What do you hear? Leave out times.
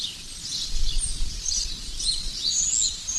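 Small birds chirping and singing throughout, many short high calls.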